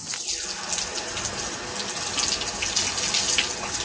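Outdoor rain shower running, a steady spray of water pattering onto a person's head and shoulders.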